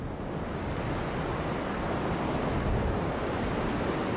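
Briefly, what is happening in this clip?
Steady rush of water churning out of a dam's outflow into the river below.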